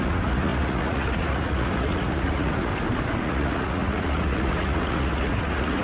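Steady rushing outdoor background noise with a low rumble and no distinct events.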